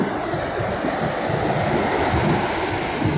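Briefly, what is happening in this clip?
Rough Pacific surf breaking and washing up the beach in a continuous rush of whitewater.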